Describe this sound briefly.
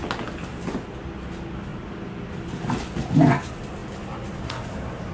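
Puppies play-fighting.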